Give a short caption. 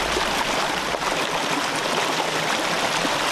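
Shallow rocky stream running steadily over stones and a small cascade.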